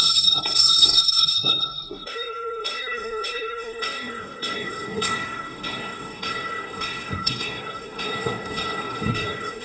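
A wake-up bell ringing. For about the first two seconds it is a loud, continuous high ring, then it cuts to a lower bell that pulses about twice a second with a sustained ring.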